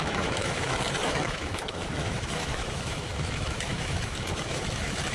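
Car driving in heavy rain, heard from inside the cabin: a low engine and road rumble under a steady hiss of rain and wet tyres, with a few sharp taps.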